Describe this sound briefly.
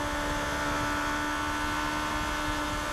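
Yamaha FZR250R's inline four-cylinder engine running steadily under way, with wind rushing past.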